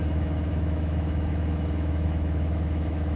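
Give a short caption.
Piper Super Cub floatplane's engine and propeller droning steadily in level flight, heard from inside the cockpit. Pitch and loudness stay constant throughout.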